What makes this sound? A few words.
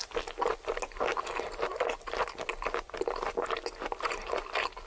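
chewing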